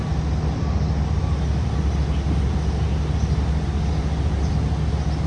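Steady low mechanical hum over city street noise, with no distinct events.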